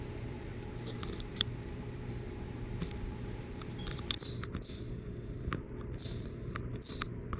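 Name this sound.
room tone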